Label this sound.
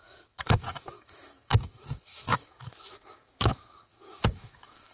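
mattock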